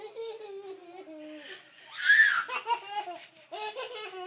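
Toddler laughing hard in high-pitched runs of laughter, with a loud breathy outburst about two seconds in, then quicker bursts of laughter.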